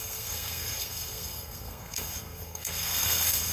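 Two sharp snaps about two seconds in, less than a second apart, as a hand works through sweet potato vines and soil, over a low steady rumble.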